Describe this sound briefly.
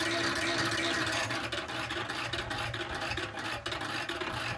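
Honey extractor's top-mounted gear drive whirring as the reel spins honeycomb frames.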